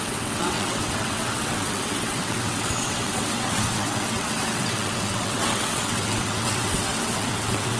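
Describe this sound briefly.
Steady machinery hum of running injection moulding machines and factory equipment.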